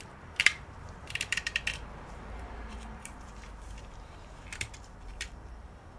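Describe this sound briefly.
Plastic casing of an ARRIS cable modem handled and turned over in gloved hands.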